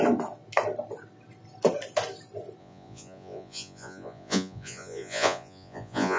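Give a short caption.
Wooden spatula stirring thick carrot and cornflour pudding mixture in a nonstick pan, giving irregular soft scrapes, knocks and plops as the mixture thickens toward the boil.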